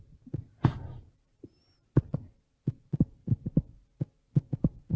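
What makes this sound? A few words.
stylus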